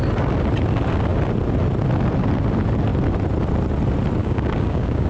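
Steady rush of wind and engine noise from a small airplane rolling fast along the runway after landing, taken by a camera mounted outside on the plane's tail so the wind buffets the microphone.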